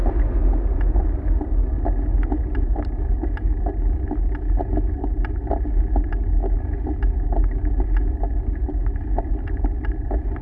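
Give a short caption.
Ride noise from a camera on a moving mountain bike: a steady low rumble of tyres on the road and wind on the microphone, with frequent sharp rattles and clicks from the bike and camera mount.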